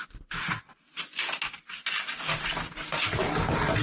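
Cardboard shipping box being handled: flaps and packaging rustling and scraping, with light taps, as a plastic display board is lifted out. The rustling turns denser and continuous from about two and a half seconds in.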